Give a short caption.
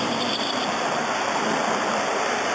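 Steady rushing background noise.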